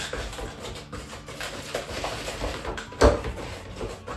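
Hand potato masher pressing boiled potatoes and milk in a mixing bowl on a wooden chopping board: repeated irregular knocks as it strikes the bowl, with one loud thump about three seconds in.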